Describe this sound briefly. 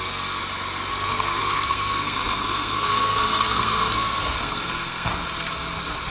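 Lance Havana Classic 125 scooter engine running while riding at road speed, under a steady rush of wind and road noise.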